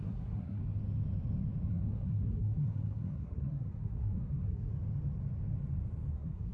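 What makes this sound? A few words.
car interior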